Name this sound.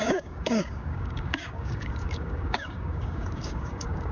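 cough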